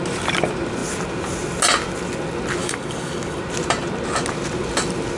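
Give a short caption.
Wood fire crackling with irregular sharp pops in a small stainless steel wood-burning stove, with occasional clinks as split kindling is put in against the metal.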